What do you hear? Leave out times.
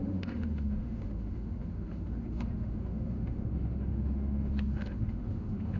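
Car engine and road rumble heard from inside the cabin while driving, the engine note rising and falling with speed.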